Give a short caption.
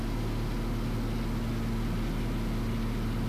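Steady drone of the Cessna 340A's twin piston engines and propellers in flight, heard inside the cockpit, with an even low hum and no change in pitch.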